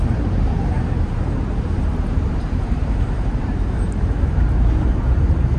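Steady city street ambience: a constant low rumble of road traffic from passing cars.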